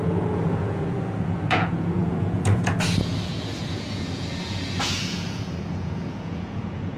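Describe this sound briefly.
Commuter-train toilet with a stainless steel bowl flushing: a few clicks, rinse water washing around the bowl.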